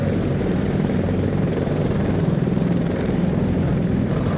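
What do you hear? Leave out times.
CH-53 heavy-lift helicopter sitting on the ground with its turbines running and main and tail rotors turning: a loud, steady thrum with a thin high turbine whine above it.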